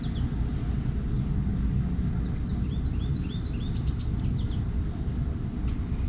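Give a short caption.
Outdoor ambience: a steady high-pitched insect drone.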